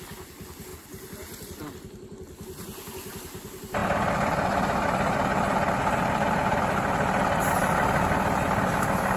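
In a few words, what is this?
truck engine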